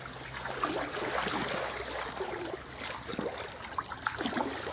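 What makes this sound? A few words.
wading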